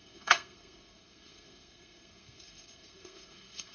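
Hand handling of a cord necklace with wooden beads and a carved rosewood pendant: one sharp click about half a second in, then a run of light irregular clicks and rustles from about halfway on.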